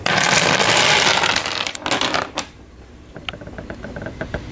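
Stacked wooden blocks collapsing: a sudden dense clatter of many blocks striking each other and the table, tapering off over about two seconds, then a few scattered clicks as the last pieces settle.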